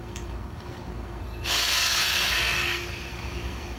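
A person blowing out a big lungful of vape cloud: a sudden breathy hiss about one and a half seconds in, lasting about a second and then tailing off.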